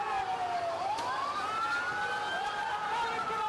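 Police vehicle siren wailing in a slow cycle: its pitch falls to a low point about half a second in, climbs again, and starts falling once more near the end.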